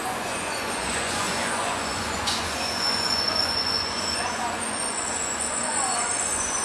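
Shinkansen 700 series train running along a station platform and slowing, a steady rumble of the cars going by. In the last few seconds, thin high-pitched squeal lines appear over it.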